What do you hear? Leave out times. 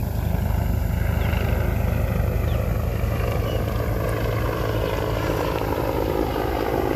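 Helicopter flying past overhead.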